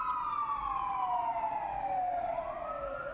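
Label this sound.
siren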